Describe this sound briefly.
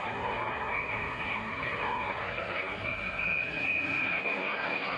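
F-35A fighter on landing approach with its gear down, its single F135 turbofan running with a high, slightly wavering whine over a steady rush of jet noise. The whine fades for a while.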